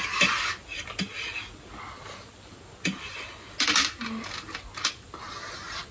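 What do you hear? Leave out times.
Forks scraping and clicking against a metal baking tray as noodles are scooped up, mixed with close-up chewing and mouth sounds.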